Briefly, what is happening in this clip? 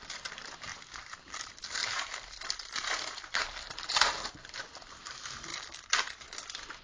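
Trading-card pack wrappers crinkling and tearing as hockey card packs are ripped open by hand: a run of irregular crackles and sharp rips.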